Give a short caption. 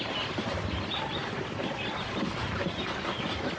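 A group of ducklings peeping: many short, high peeps scattered all through, over a steady noisy hiss.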